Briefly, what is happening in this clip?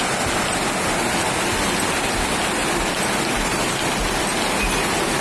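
Steady, even rushing of water, unbroken and at one level throughout.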